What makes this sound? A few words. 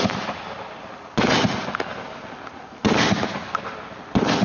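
firework cake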